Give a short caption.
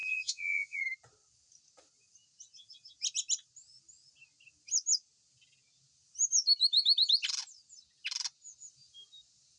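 Brown-chested jungle flycatcher singing.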